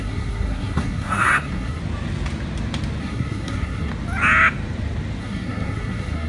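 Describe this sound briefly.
Baby long-tailed macaque crying.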